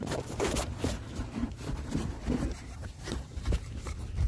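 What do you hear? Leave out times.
Packaging handling noise.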